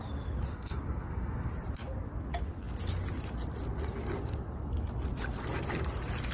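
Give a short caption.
Crawfish and broth sloshing quietly in a pot as they are stirred and turned with a wire-mesh skimmer and tongs, with a few sharp clinks of the metal utensils against the pot.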